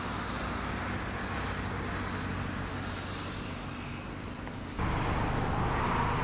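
A car engine running amid road traffic noise. The sound grows louder about five seconds in, then cuts off suddenly about a second and a half later.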